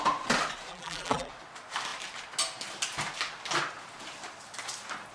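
Irregular clatter of knocks and clinks from hard building materials and parts being handled and pulled apart in demolition work.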